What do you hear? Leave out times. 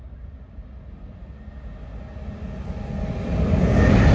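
Two coupled Class 220 Voyager diesel multiple units passing through a station at speed without stopping.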